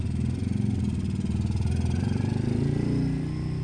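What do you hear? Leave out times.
Motorcycle engine running.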